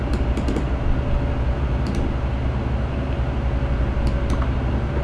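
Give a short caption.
Scattered sharp computer-mouse clicks, a dozen or so in small groups, as chess moves are made on screen, over a steady low room hum.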